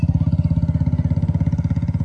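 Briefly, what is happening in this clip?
An engine running steadily with a low, even pulsing.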